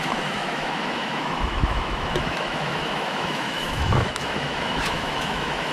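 Steady rush of river rapids at a small waterfall, with two low bumps about one and a half and three and a half seconds in.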